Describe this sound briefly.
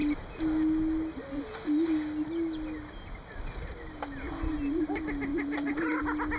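Male greater prairie-chickens booming on a lek: a chorus of low, hollow hooting notes that goes on with short breaks.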